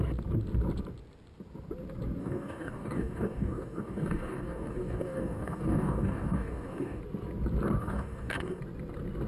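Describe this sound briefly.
Mountain bike ridden along a dirt singletrack through tall grass: grass swishing against the bike and rider, with frequent knocks and rattles from the bike over bumps.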